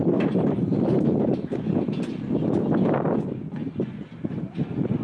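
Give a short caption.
Footsteps thudding and clattering on the deck of a swinging suspension footbridge, uneven and continuous, with indistinct voices mixed in.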